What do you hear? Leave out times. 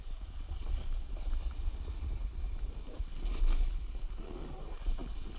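Snowboard sliding and turning through powder snow: a continuous rushing hiss of snow under the board, with wind buffeting the microphone as a low rumble. A few louder thumps come as the board hits bumps.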